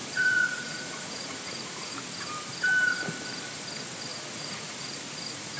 SBG, Mas Reig - Noche
Un paisaje sonoro nocturno de gran riqueza y densidad en Mas Reig, con la presencia de autillos y algún otro ave, anfibios en la balsa y sonidos distantes procedentes desde los campos colindantes, sobre el fondo continuo producido por los insectos en esta época del año.